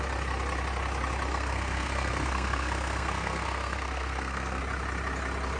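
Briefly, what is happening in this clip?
5.9 Cummins inline-six turbodiesel of a 1997 Ford F800 idling steadily, heard up close in the open engine bay.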